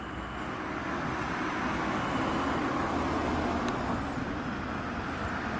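Yamaha Drag Star 250's air-cooled V-twin running at idle through chrome slash-cut mufflers, a steady low exhaust beat that grows a little louder over the first two seconds.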